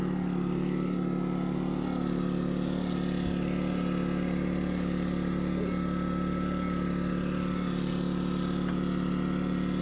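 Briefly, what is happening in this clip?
Boat engine running at a steady speed, a loud even drone with no change in pitch.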